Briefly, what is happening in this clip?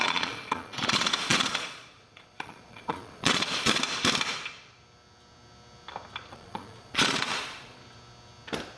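Impact wrench run on a tractor wheel's lug nuts.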